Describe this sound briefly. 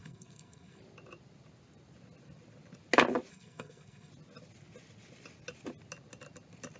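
Hand tools and metal parts handled on a workbench.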